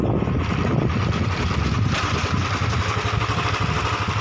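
Motorcycle engine running steadily as the bike rides along, with a continuous rush of noise over it.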